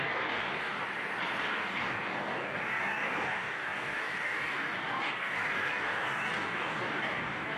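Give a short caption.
Hydraulic excavator's demolition grapple tearing through concrete floor slabs. There is a steady clatter of crumbling concrete and falling debris.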